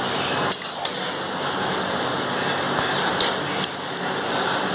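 Steel spatula scraping and clinking against an aluminium kadai as greens and lentils are stirred in a little liquid, with light irregular metallic clicks over a steady hiss of the pan cooking on the stove.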